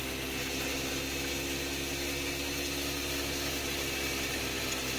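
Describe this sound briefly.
Belt-driven wheat thresher running steadily with its drive, a constant mechanical drone whose pitch sags slightly now and then.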